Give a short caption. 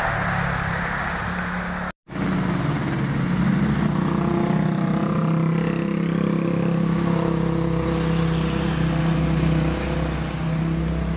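Road traffic on a wet road.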